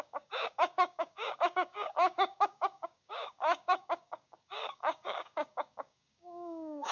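A person laughing hard and on and on, in quick repeated 'ha-ha' pulses, about five or six a second. About six and a half seconds in, a longer sound falling in pitch ends it.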